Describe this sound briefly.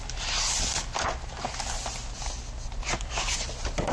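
Hardcover book being opened and its paper pages turned: soft rustles and light clicks.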